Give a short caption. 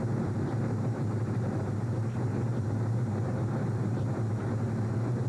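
Race truck engine idling steadily, heard from inside the cab, a continuous low drone.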